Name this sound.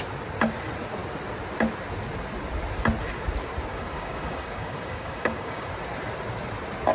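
knife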